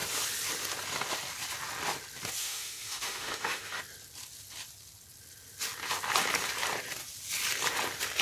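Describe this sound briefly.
Wet sponges full of pine-cleaner suds being squeezed.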